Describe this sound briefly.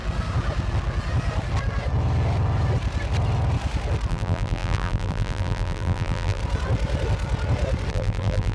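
Loud, dense soundtrack played in reverse: heavy pulsing bass under voice-like sounds that cannot be made out as words.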